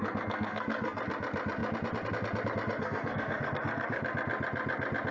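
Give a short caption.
Four-stroke motorized bicycle engine idling with a steady, even beat.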